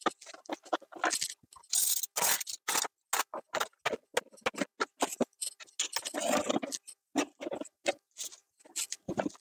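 Irregular rustling, scraping and light knocks of kitchen kit being handled: things moved about in a plastic basket and a padded bag lifted from the floor. Dead silence falls between the noises.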